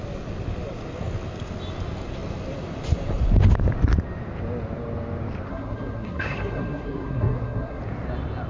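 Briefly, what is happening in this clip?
Street ambience of a crowd talking among themselves over passing traffic.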